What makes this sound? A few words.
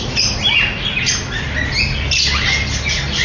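animal calls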